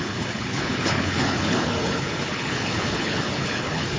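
Freight train of covered hopper wagons rolling past close by: a steady rumble and rush of wheels on rail, with a few faint clicks.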